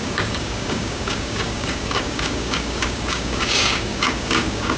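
Small Phillips screwdriver turning out a laptop hinge screw: a run of light, quick clicks, about three a second.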